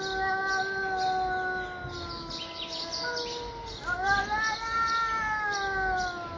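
Domestic cats yowling at each other in a standoff: long, drawn-out wavering calls, with a new call rising sharply about three and a half seconds in.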